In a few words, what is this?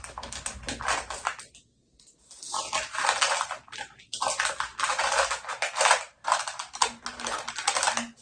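packaging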